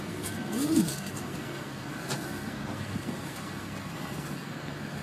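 Steady low hum inside a moving cable car gondola cabin. About half a second in, a short hummed voice rises and falls in pitch.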